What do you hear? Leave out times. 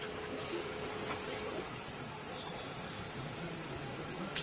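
A steady, high chorus of insects shrilling in tropical jungle.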